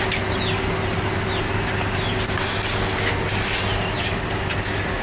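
A small bird calling over and over: short, curving, high-pitched chirps about once a second, over a faint steady low hum.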